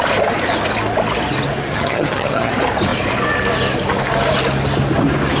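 Water moving around a paddled wooden shikara boat, with a few short sharp splashes and a low steady hum underneath.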